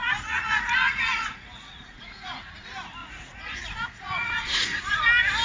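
Distant shouting and calling voices of players and spectators across an open field, in two spells with a quieter lull between them.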